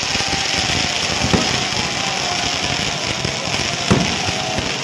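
Aerial firework shells bursting: two sharp bangs, one about one and a half seconds in and one about four seconds in, over a constant hiss.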